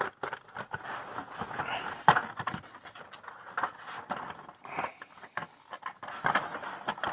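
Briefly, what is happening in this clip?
Cardboard box and clear plastic packaging handled and pulled apart as a diecast model car is taken out.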